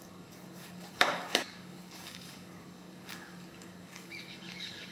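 Kitchen knife cutting through watermelon flesh on a stainless steel plate, with two sharp knocks about one and a half seconds in and a fainter one a couple of seconds later.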